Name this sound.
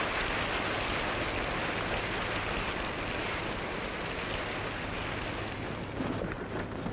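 rain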